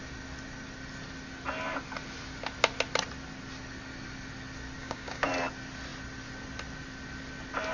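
Kodak Kodavision Series 2000 8mm camcorder being switched from recording to playback: a quick run of four clicks from its controls about three seconds in, and several short mechanical bursts from the tape transport, over a steady low hum.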